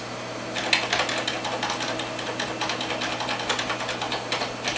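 Computer keyboard key tapped over and over in a quick run of faint clicks, starting about half a second in and lasting nearly five seconds. The key is being hammered during boot to enter the BIOS setup.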